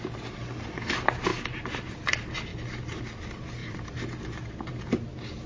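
Paper dollar bills and a clear plastic binder envelope being handled: soft rustling and crinkling with scattered light clicks and taps.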